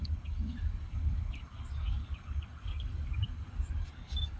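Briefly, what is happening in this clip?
Scattered short bird chirps over a steady, uneven low rumble.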